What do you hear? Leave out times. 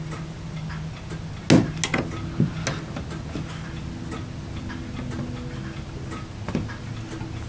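A few sharp clicks and taps of a plastic model-kit sprue being handled and worked with a hobby knife, irregularly spaced.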